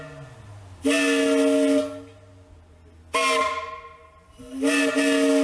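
A steam locomotive whistle blown on compressed air instead of steam, sounding a chord of several tones in five short blasts, the last one very brief near the end.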